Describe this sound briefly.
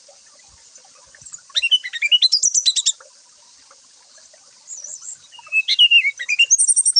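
Brown-chested jungle flycatcher singing in short, separate bursts: quick whistled phrases that sweep up and down, some run into rapid chattering trills, with single sharp notes in the gaps. A steady high hiss runs underneath.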